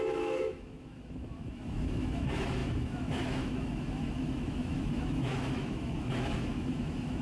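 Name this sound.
steam locomotive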